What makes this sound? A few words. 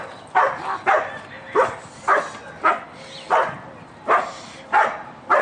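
dog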